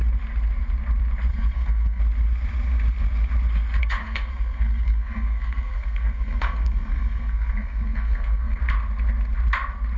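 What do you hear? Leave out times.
Off-road 4x4 driving slowly down a rough dirt track: a steady low engine and drivetrain rumble.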